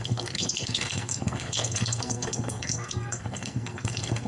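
Whole dried red chillies frying in hot oil in an iron kadai: a steady sizzle with many sharp little pops, densest in the first couple of seconds, then thinning out.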